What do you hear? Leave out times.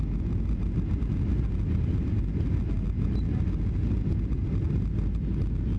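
Steady, deep rumble of engine and airflow noise inside the cabin of a Boeing 757-200 descending on final approach.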